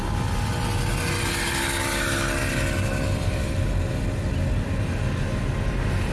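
Volkswagen car's engine and road rumble heard from inside the cabin while driving slowly in town traffic: a steady low drone, with a faint engine hum that rises and fades in the middle.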